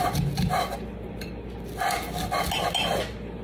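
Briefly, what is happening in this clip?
Kitchen knife cutting the kernels off a roasted corn cob onto a ceramic plate: irregular scraping strokes down the cob, with sharp knocks and clinks of the blade against the plate.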